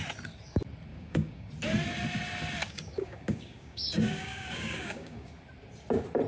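DCA 20V cordless impact driver whirring in short runs of about a second each as it drives screws that fix a woofer into a speaker cabinet, its motor pitch rising and settling in each run. Sharp clicks and knocks from handling the tool and screws fall between the runs.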